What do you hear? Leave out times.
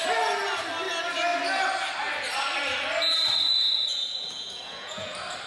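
Basketball game in an echoing gymnasium: a basketball bouncing on the hardwood court under players' and spectators' voices.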